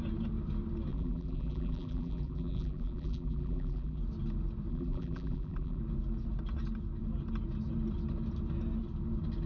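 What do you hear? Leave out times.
Subaru Impreza WRX STI's turbocharged flat-four engine running at speed, heard from inside the cabin with road noise.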